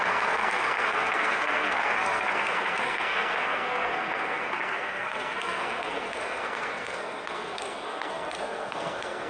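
Spectators applauding in a sports hall, the clapping dying away gradually over several seconds. As it fades, sharp clicks of table tennis balls bouncing come through.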